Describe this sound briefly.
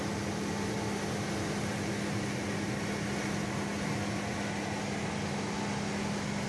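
Engine running steadily: a constant low hum with a loud, even whirring noise over it, unchanging throughout.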